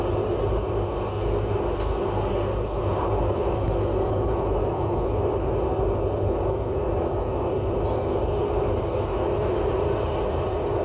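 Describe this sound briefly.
Regional train running, heard from inside its rear driver's cab: a steady drone of running and rolling noise with a low rumble.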